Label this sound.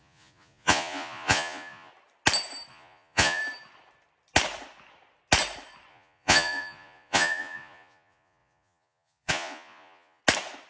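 pistol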